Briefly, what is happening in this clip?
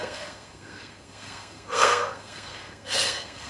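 A woman's short, audible breaths under the effort of holding a plank.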